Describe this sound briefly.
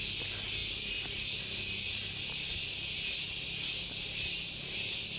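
Dense, steady chorus of tropical forest insects, most of all cicadas, heard as a loud high hiss with a fine pulsing texture.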